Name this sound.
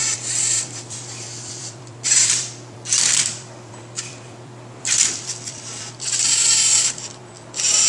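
robot motor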